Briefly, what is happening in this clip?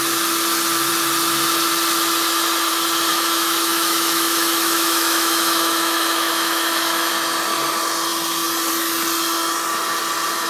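Black & Decker KX1600 electric heat gun running steadily, its fan giving a constant hum over a rushing hiss of hot air, as it is played along faded plastic car trim.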